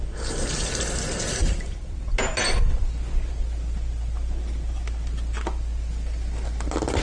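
A kitchen tap runs for about a second and a half and is shut off, followed about two seconds in by a quick cluster of sharp clattering knocks. A short scraping rustle comes near the end.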